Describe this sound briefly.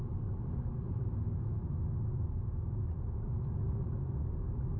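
Hyundai Sonata driving at a steady pace: a continuous low rumble of road and running noise.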